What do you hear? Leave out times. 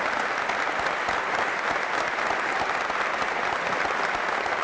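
A large assembly applauding.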